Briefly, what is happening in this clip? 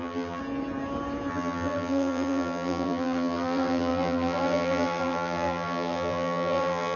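Racing snowmobiles' two-stroke engines held at high revs as the sleds skim across open water, a steady whine whose pitch wavers slightly.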